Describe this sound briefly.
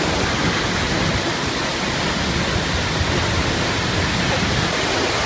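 Acquafraggia waterfall and the rocky cascading stream below it.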